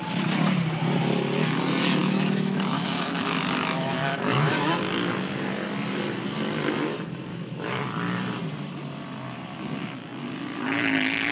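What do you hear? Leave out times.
Several motocross dirt bike engines revving and easing off as riders work round the track, the pitch rising and falling again and again.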